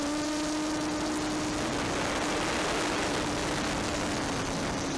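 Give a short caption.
FPV quadcopter's electric motors and propellers, picked up by its onboard camera: a loud, steady buzzing whine whose pitch rises slightly a few times as throttle is added.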